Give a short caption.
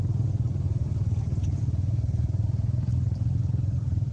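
An engine idling steadily nearby, a low even rumble.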